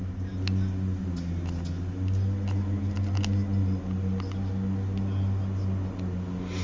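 Small scattered clicks and taps of a diamond-painting pen picking up and pressing resin drills onto the canvas, over a steady low hum. A short rustle comes near the end.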